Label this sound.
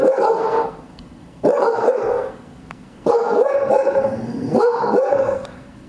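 dog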